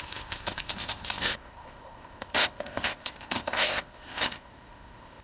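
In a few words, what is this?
stirring glass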